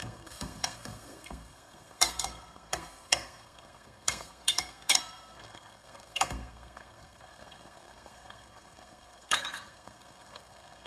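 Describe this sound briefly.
Spoon stirring a thick vegetable and dal curry in a stainless steel pan.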